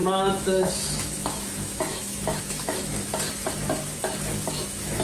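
Chopped tomatoes and peppers being scraped off a wooden cutting board with a knife into a hot frying pan of ground meat and chorizo, sizzling, with repeated knocks and scrapes of the knife on the board and pan, about two to three a second.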